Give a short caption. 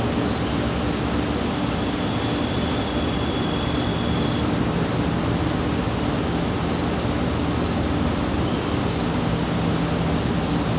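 Crickets chirping in a steady, high-pitched trill, with a fainter, evenly pulsed chirp beneath it.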